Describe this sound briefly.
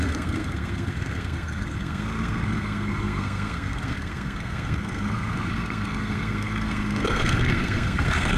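Honda motorcycle engine running as the bike rides off, its revs rising and falling, with a couple of sharp clicks along the way.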